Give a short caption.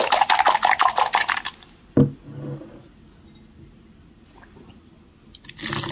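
Wire whisk beating raw eggs in a glass bowl.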